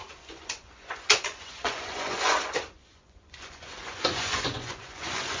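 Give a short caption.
Plastic compost grow bags being lifted, shaken and handled, their plastic crinkling and the compost inside shifting.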